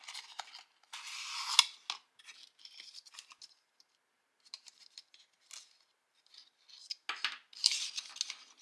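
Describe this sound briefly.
A small cardboard product box being handled and opened: cardboard and a plastic insert tray sliding and scraping.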